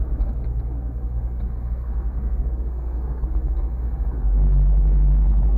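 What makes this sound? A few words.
car interior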